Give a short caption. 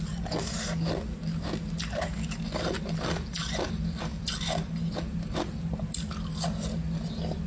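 Ice being bitten and crunched between the teeth: many sharp, crisp crunches in quick succession over a steady low hum.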